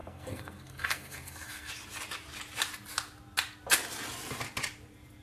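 A matchbox being handled and a wooden match struck on its side: a few faint rattles and scrapes, with one louder rasping strike and a short hiss of the match head flaring about three and a half seconds in.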